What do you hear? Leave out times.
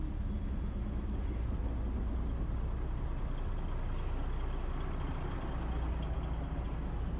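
Diesel train running along the market tracks, a loud steady rumble.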